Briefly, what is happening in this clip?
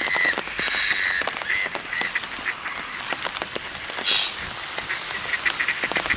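A flock of mallards quacking and calling at intervals, over a steady crackling patter.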